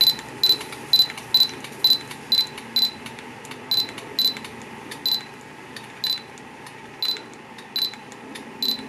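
Canon EOS M5 sounding its short, high focus-confirmation beep again and again, each beep marking the EF-M 22mm lens locking focus on a newly chosen point. The beeps come about two a second at first, then slow to about one a second.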